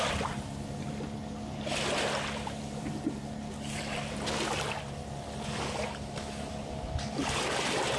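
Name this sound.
waves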